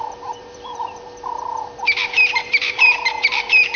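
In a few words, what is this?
frog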